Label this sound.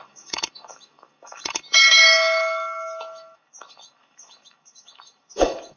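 metal clang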